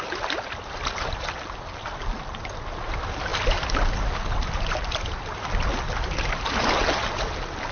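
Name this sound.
water on hull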